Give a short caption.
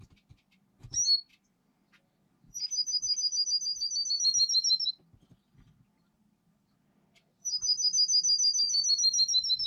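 Songbird singing.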